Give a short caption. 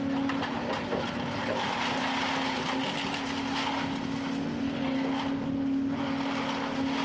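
Diesel engines of two Hyundai crawler excavators running steadily under load, the nearer one a Robex 300NLC-9A with a sorting grab, over the irregular clatter and knocking of scrap metal and rebar being grabbed and dropped into a steel container.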